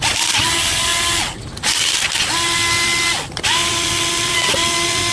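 Cordless drill/driver backing Phillips-head screws out of a hoverboard wheel hub, its motor whining in three short runs that wind down in pitch between them. Two louder, brief rattles come about half a second and two seconds in.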